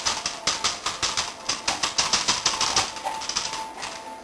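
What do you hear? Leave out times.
A 45-day-old Belgian Shepherd puppy scrabbling on paper sheets laid over the floor while tugging a toy.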